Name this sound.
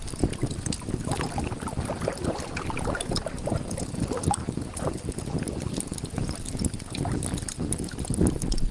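water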